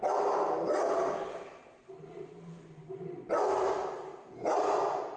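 A Rottweiler barking in four loud barks: two about half a second apart, then a pause, then two more a little over a second apart. Each bark echoes off into the room.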